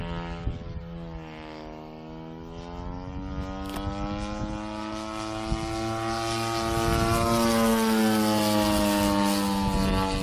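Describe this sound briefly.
Engine and propeller of a 35%-scale GoldWing Sbach radio-controlled aerobatic plane buzzing in flight.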